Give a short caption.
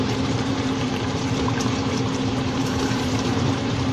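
Chicken adobo simmering in a stainless steel pot on an induction hob: a steady bubbling hiss with a steady low hum underneath.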